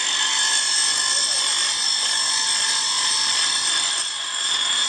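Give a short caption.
Steel khurpi (garden trowel) blade being ground on a spinning electric bench-grinder wheel: a steady, high-pitched grinding screech, broken by a few brief gaps.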